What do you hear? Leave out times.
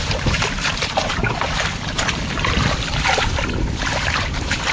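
Hands splashing and sloshing in shallow muddy paddy water as they grope through the mud and grass, in many short irregular splashes. A steady rumble of wind buffets the microphone throughout.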